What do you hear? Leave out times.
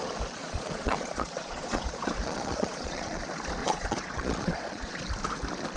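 Wind buffeting the chest-mounted GoPro Hero 6 Black's microphone as a steady rumble, with rustling and a few sharp knocks and scrapes from gloved hands and clothing against rock, about four standing out.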